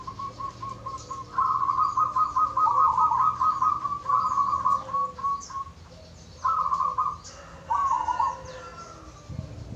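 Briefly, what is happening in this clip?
Zebra dove (perkutut) cooing.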